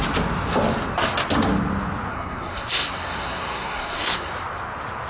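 A heavy thump and rattle as a person drops onto the metal floor of a horse trailer, followed by a few lighter knocks and scuffs in the metal box, and two short hisses near the middle.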